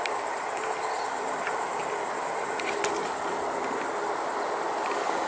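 Steady outdoor evening ambience with faint insect chirring, broken by two small clicks, one just after the start and one about halfway through.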